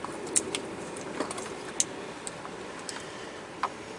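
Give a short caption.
Irregular small clicks and ticks of a wiring harness and plastic console parts being handled and tucked into place around a wireless charging module.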